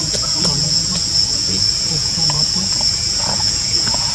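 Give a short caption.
Insects droning steadily in two constant high-pitched tones, over a low background rumble.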